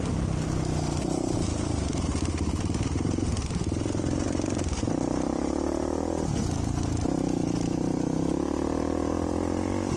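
Voge 300 Rally's single-cylinder engine running under load while the motorcycle is ridden on a dirt track, revs rising and falling with a few brief dips as the throttle is eased and reopened.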